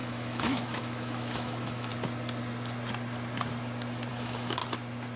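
A steady low hum with a faint steady tone above it, broken by a few short clicks and rustles of handling, the clearest about half a second in and near the end.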